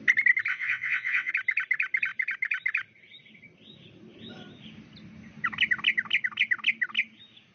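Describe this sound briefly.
Yellow-vented bulbul chattering.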